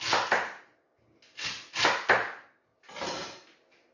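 Kitchen knife chopping celery stalks on a wooden chopping board: several sharp chops in short clusters of two or three, with one last knock a little after three seconds.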